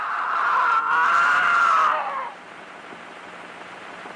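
A person's loud, wavering scream from a film soundtrack, held for about two and a half seconds before breaking off, followed by a steady hiss.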